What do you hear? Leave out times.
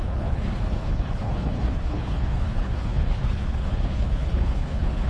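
Street traffic noise from buses, trucks and cars running along the road.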